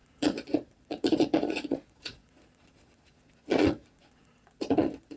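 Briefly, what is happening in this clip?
Irregular plastic clicks, scrapes and knocks from a 1971 Ford Mustang instrument cluster housing being handled while its retaining clips are worked loose.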